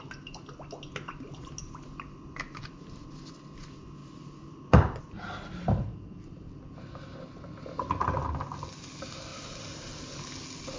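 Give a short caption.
Chef's knife chopping an onion on a bamboo cutting board.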